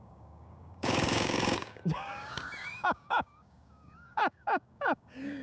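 Hatsan Blitz .30-calibre pre-charged pneumatic air rifle firing on full auto: one very fast burst of shots, under a second long, about a second in, emptying its 16-round magazine.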